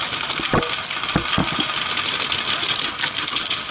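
Dense, continuous crackle of many paintball markers firing rapidly at once, with paintballs striking around the bunker, and a few louder, closer pops in the first two seconds.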